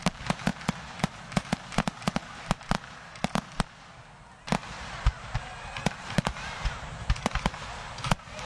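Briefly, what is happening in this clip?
Starmine fireworks barrage: aerial shells launching and bursting in a rapid, irregular string of sharp bangs.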